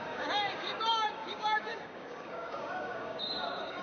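Gymnasium crowd murmur with a spectator shouting loudly three times in quick succession in the first two seconds. A brief thin high-pitched tone sounds near the end.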